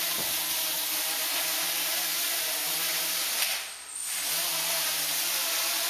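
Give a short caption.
Home-built quadcopter's four motors and propellers spinning up and whirring in flight, their pitch wavering constantly as the flight controller keeps changing motor speeds. Typical of early PID tuning that the builder finds way too sensitive.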